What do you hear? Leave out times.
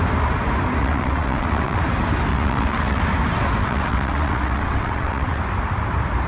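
Shallow river water running over rocks, a steady rushing hiss.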